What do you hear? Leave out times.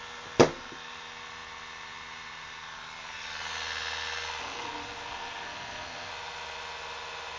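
Bedini motor built from a mini window motor running steadily, a constant electric hum and whine made of several fixed tones as its circuit pulses the coil.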